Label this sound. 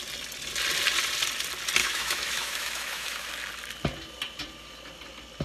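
pouring water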